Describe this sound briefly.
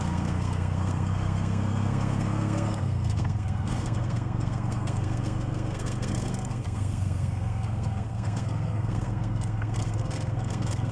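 Bajaj motorcycle tricycle's engine running steadily as it drives along.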